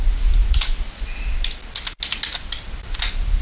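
Computer keyboard keys clicking as a dimension value is typed in: about half a dozen separate keystrokes from about half a second in, over a low background rumble.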